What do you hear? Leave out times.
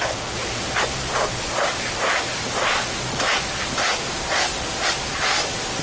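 Grooming brush stroking through a Siamese cat's fur.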